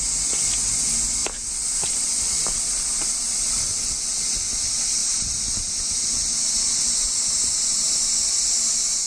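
A steady, dense chorus of evening insects, a high hiss-like drone, with a low rumble of wind or water beneath it. The chorus fades out at the very end.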